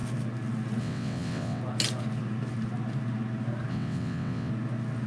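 Foil deco mesh and ribbon rustling and crinkling as they are handled and tied onto a wreath, with one brief, louder crinkle about one and a half seconds in, over a steady low hum.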